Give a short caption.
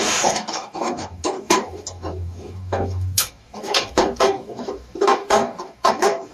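Irregular metallic clanks, taps and rattles of a sheet-metal two-burner gas stove frame being handled on a metal worktable, with a long tool poked through the side of the frame.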